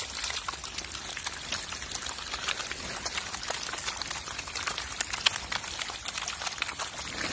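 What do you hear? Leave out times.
A crowd of hybrid magur catfish feeding in shallow water, splashing and thrashing at the surface in a constant crackle of small splashes and clicks.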